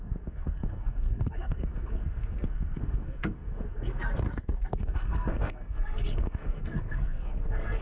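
Several people talking over a steady low rumble, with scattered knocks and clicks of scuba gear being handled.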